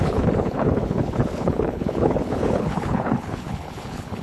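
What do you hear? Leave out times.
Small pilot boat under way: wind buffeting the microphone over the low rumble of the boat's engine and water rushing along the hull.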